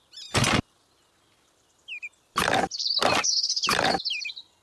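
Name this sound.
toy pieces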